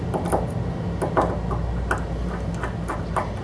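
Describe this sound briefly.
Small screwdriver turning screws into the chassis of a 00 gauge model locomotive: faint, irregular small clicks and ticks.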